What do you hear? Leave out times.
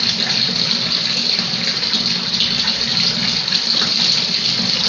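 Water pouring steadily into a tiled fish pond, like a running tap.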